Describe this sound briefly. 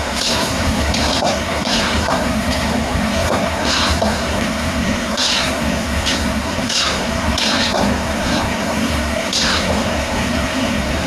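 Metal spatula scraping and clattering against a wok as fried rice is stirred and tossed, in irregular strokes over steady sizzling.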